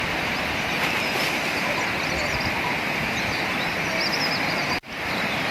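Steady outdoor ambience with a rushing hiss and small birds chirping faintly now and then; all sound drops out for an instant about five seconds in.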